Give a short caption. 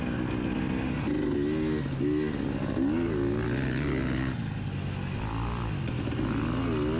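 Dirt bike engine being ridden hard around a motocross track, its pitch rising and falling over and over with throttle and gear changes.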